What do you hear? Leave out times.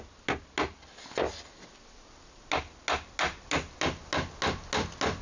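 Steel hammer driving nails into a wooden board on a timber door frame.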